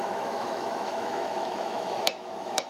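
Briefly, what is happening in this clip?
Hand hammer striking red-hot wrought iron on an anvil: about nine ringing blows at a steady pace.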